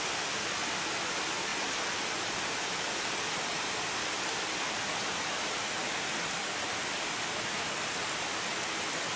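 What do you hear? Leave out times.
Heavy rain pouring down, a steady dense hiss.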